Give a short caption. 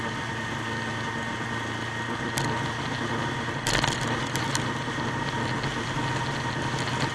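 Motorcycle engine pulling up through the gears.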